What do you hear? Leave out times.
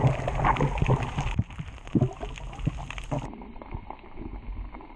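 Water sloshing and gurgling around a camera held underwater, muffled, with scattered sharp clicks.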